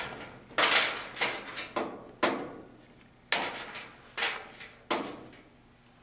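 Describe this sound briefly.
Clanks and rattles from a clothes dryer's sheet-metal cabinet and control console being worked on by hand as its wiring harness and ground wires are pulled loose: a string of about ten separate knocks and scrapes.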